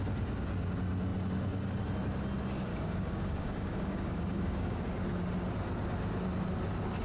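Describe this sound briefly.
Cabin noise inside a moving bus: steady engine and road rumble.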